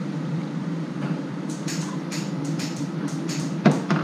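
Vodka poured from a frosted glass bottle into a ceramic mug, followed by a run of light clicks from handling the glass bottle, and one sharper knock just before four seconds in as the bottle meets the countertop.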